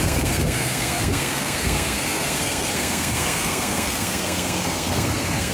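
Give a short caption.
Ocean surf breaking and foaming up the beach, a steady rushing noise.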